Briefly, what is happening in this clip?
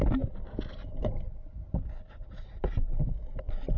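Underwater audio from a diver's camera.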